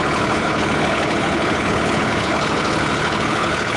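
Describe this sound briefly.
New Holland TN75DA tractor's four-cylinder diesel engine idling steadily.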